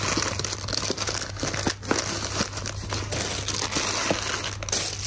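Packaging crinkling and rustling with small clicks and knocks, as squishy toys in their wrappings are handled and packed for an order.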